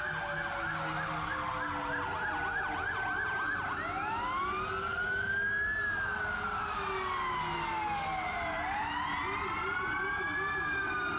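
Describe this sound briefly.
Several fire truck sirens sounding together.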